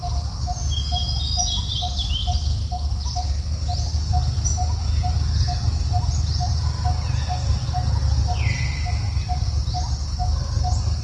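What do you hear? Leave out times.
Outdoor ambience.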